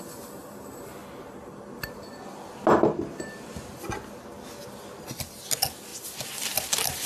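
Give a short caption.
Wire balloon whisk beating egg yolks and sugar in a glass bowl.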